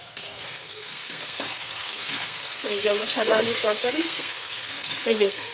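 Diced potatoes sizzling in hot oil in a wok while a spatula stirs them.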